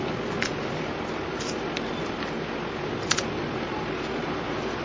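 Sliced onion rings being pulled apart by hand on a plastic cutting board: a few small crisp clicks, including a quick double click a little past the middle, over a faint steady hiss.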